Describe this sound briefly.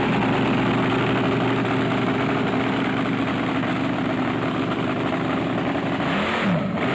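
Supercharged alcohol-burning V8 of a 1977 Sanger picklefork ski-hydro drag boat, freshly built, running loud at a fast idle with sharp throttle blips that rise and fall in pitch.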